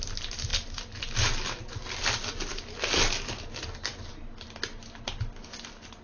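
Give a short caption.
Foil trading-card pack crinkling and crackling as hands work it open.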